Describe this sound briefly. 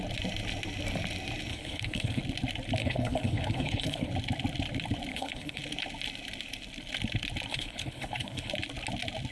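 Underwater ambience picked up by a submerged camera: a steady muffled water rush with a dense crackle of fine clicks and a shifting low rumble.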